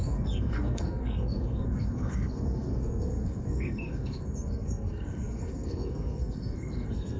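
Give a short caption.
Small birds chirping, many short high calls throughout, over a low steady rumble.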